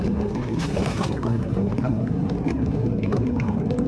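A trolling boat's outboard motor running with a steady low hum, with water splashing and lapping at the hull, loudest about a second in.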